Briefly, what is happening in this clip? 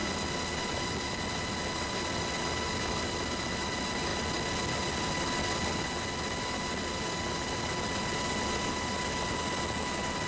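Helicopter in flight heard from inside the cabin: a steady, dense rush of rotor and engine noise with a constant high whine over it.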